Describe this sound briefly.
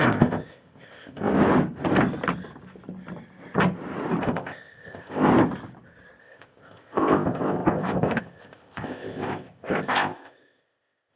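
Heavy Dee Zee rubber bed mat being hauled and dropped into a pickup bed.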